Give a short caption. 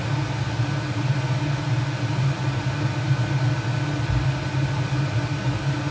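Steady low hum of a kitchen appliance's fan, with a thin high whine over it, while food cooks in a pan on the hob.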